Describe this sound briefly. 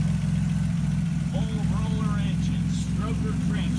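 Turbocharged 4.1-litre stroker Buick V6 idling steadily.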